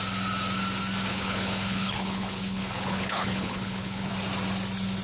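Carpet-cleaning extraction wand drawn over wet carpet, its vacuum running with a steady low drone and a hiss of air and dirty water being sucked up. A short sharp click a little past three seconds.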